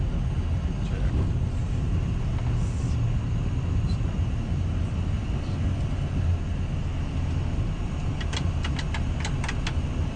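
Flight-deck noise of a Boeing 737-800 rolling on the runway after landing: a steady low rumble of engines and wheels, with a few sharp clicks near the end.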